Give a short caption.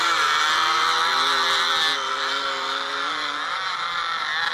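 Small two-stroke off-road motorcycle engines racing, heard from on board one of the bikes. The pitch rises and falls repeatedly as the throttle opens and closes and the riders shift gear.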